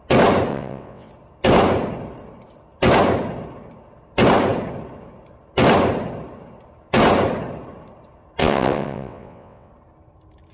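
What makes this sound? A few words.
pistol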